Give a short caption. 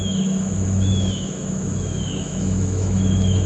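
Insects droning steadily at a high pitch.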